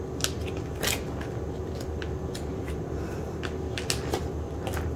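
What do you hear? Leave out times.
Photocards being slid in and out of plastic binder sleeves: scattered light clicks and crinkles of plastic at an uneven pace, over a faint steady hum.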